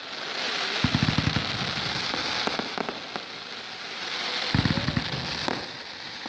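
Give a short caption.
Fireworks crackling.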